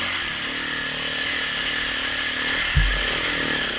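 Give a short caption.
KTM 350 four-stroke single-cylinder enduro motorcycle ridden hard on a muddy trail, the engine revving up and down with the throttle. Knocks and clatter from the bike over the bumps come through.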